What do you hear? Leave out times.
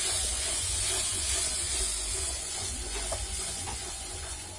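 Onion-tomato masala sizzling in hot oil in an aluminium wok while it is fried down with turmeric, a metal spatula stirring and now and then scraping the pan.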